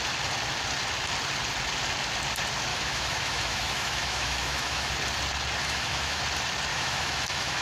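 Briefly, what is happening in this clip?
Steady rainfall with scattered sharp drip ticks. A low rumble runs underneath and swells now and then.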